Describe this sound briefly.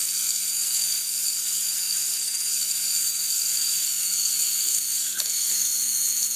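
Electric impact driver running at speed, spinning an alternator through a socket on its pulley nut while sandpaper is pressed against the pulley to grind off rust.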